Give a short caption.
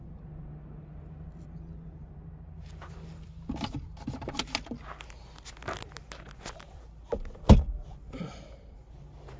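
The idling car's low, steady hum heard inside the cabin, with scattered clicks and knocks from hands handling the interior trim and controls.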